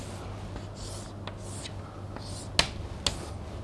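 Chalk drawing straight lines on a chalkboard: several sharp taps as the chalk meets the board, with short scrapes between them, over a low steady hum.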